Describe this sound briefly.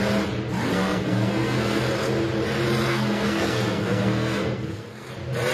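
Monster truck engines revving hard in rising and falling surges with short knocks in between.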